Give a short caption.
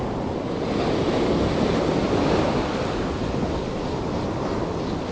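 Surf from a rough, choppy sea breaking and washing up a sandy beach in steady swells, with wind buffeting the microphone.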